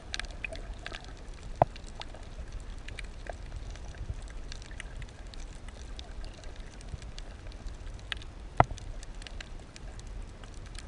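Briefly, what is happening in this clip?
Underwater ambience through an action camera's waterproof housing: a muffled wash of water with scattered sharp clicks and crackles.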